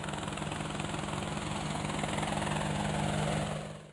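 Drone's motors and propellers buzzing steadily in flight, fading out near the end.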